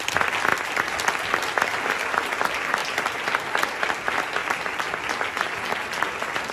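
Audience applauding, a steady dense clapping that starts at once.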